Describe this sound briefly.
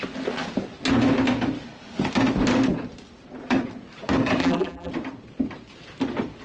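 Cardboard shipping box and its packing being handled.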